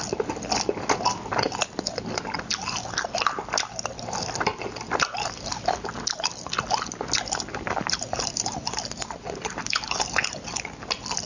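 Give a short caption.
Close-miked eating of popping-candy cotton candy.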